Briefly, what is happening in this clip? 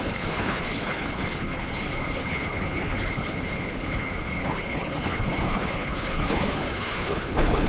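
Demolition excavator working on a building.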